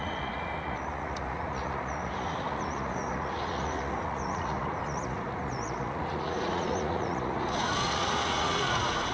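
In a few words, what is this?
winch servo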